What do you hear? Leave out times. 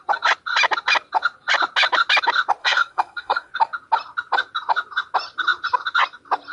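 Chukar partridge calling.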